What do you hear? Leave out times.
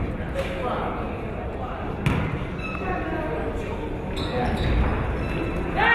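A basketball bouncing a few times on a hardwood gym floor as a free-throw shooter readies her shot, over a steady murmur of voices in the hall.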